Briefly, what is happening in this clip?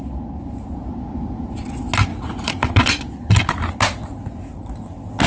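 Plastic DVD cases being handled.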